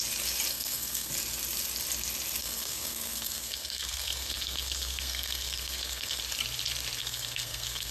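Broccoli, cheese and egg patties frying in shallow oil in a nonstick skillet: steady sizzling with many small crackles and pops.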